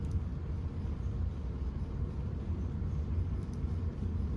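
Steady low rumble and hum of a cargo ship under way, heard on the navigation bridge, with a few faint ticks.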